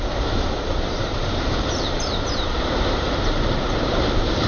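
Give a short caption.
Lava fountain at a Kilauea fissure erupting: a steady, rough rushing noise.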